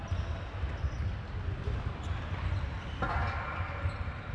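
Indoor ice rink ambience: a steady low rumble, with a sudden scraping hiss about three seconds in that lasts about a second and a half.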